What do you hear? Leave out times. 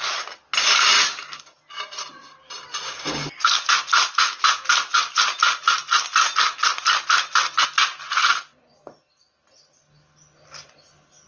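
Crisp homemade nacho chips rattling against a stainless steel bowl as it is shaken to toss them with spices: a few short rustles.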